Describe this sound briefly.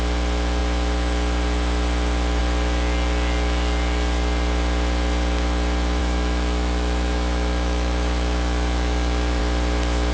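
Steady electrical mains hum with a stack of overtones under a constant hiss, unchanging throughout: the noise of the audio chain, with no other sound on the track.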